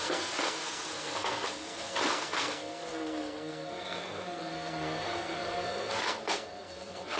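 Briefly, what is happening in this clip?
Upright vacuum cleaner running with its brushroll turning on carpet: a steady motor whine that wavers as it is pushed back and forth.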